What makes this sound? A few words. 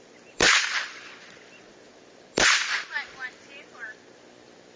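rifle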